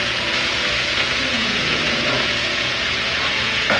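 Sisig sizzling steadily on a hot cast-iron sizzling plate as more is spooned onto it, an even hiss, with a single sharp clink of a metal spoon on the dish a little before the end.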